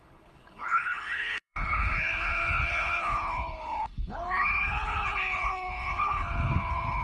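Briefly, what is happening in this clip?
Tabby cat yowling.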